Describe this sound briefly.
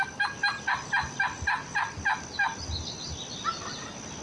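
Turkey yelping in sharp, evenly spaced notes: a short run of about four.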